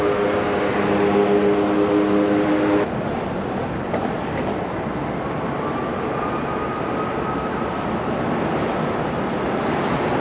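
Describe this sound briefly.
An emergency vehicle's siren wailing in slow rising and falling sweeps over street noise. The sound jumps abruptly a few times.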